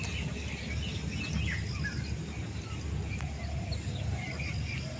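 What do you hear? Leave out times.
Outdoor ambience: scattered short bird chirps over a steady low rumble.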